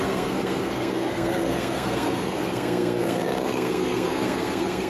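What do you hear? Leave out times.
Cars and motorcycles riding laps around the vertical wooden wall of a well-of-death drum.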